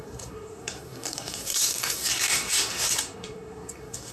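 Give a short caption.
Hands handling a phone and its packaging.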